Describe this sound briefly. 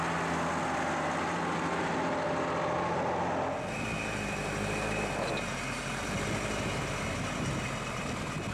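Mercedes-Benz Unimog diesel engines running under load off-road.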